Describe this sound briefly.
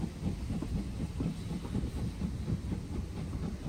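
Steam locomotive hissing steam steadily.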